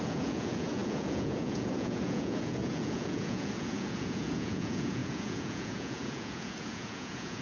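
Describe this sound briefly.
Thunderstorm: steady rain hiss with rolling thunder.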